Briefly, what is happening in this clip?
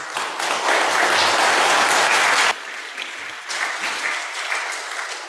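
Congregation applauding.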